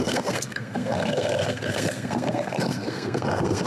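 Metal ice scoop scraping and stirring slush and broken ice in an ice-fishing hole, with irregular scrapes and splashes of water as the thin overnight ice is cleared.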